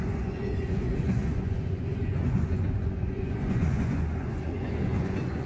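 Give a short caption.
Norfolk Southern stack train passing.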